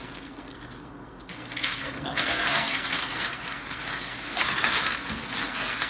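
Thin plastic crinkling and rustling as it is handled, in bouts starting about one and a half seconds in.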